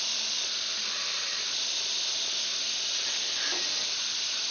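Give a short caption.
Damascus steel knife blade pressed against a 2x72 belt grinder's running abrasive belt as the bevel is ground: a steady, high hiss of the belt cutting the steel.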